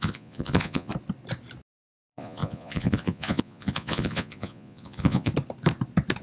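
Typing on a computer keyboard: quick, irregular runs of key clicks, with a brief dead-silent break about one and a half seconds in.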